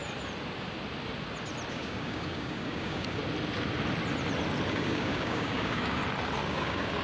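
A steady rushing noise that swells a little about halfway through, with a few quick, high bird chirps over it.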